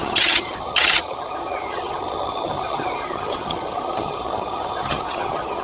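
Two short bursts of camera shutter clicks about half a second apart early on, then steady low background noise with a few faint bird chirps.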